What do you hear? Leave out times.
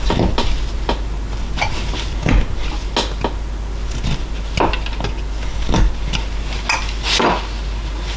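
Flexcut roughing knife cutting shavings from a block of basswood.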